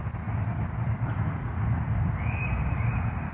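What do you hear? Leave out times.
Steady low outdoor background rumble.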